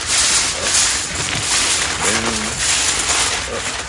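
Aluminium foil crinkling and crumpling as it is folded and pressed around a smoked pork shoulder, loudest in the first second.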